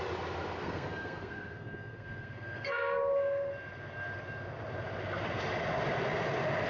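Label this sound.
diesel locomotive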